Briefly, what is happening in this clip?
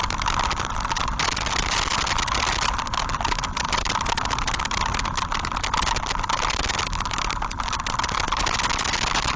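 Loud continuous rattling and rush of wind from a shaking, vehicle-mounted camera riding down a rough gravel track.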